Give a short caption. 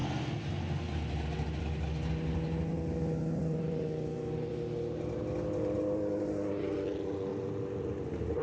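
Classic cars driving past one after another, engines and exhausts running with a steady rumble.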